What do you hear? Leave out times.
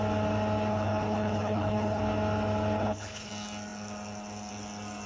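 Spindle moulder running with a steady motor hum and the noise of timber being cut as it is fed past the cutter.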